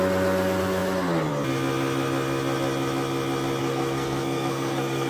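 Electric pressure washer running with a steady motor hum and water spraying from the lance. About a second and a half in the hum drops in pitch and settles lower as the machine takes up load.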